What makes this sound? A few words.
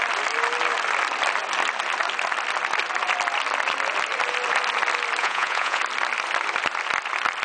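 applause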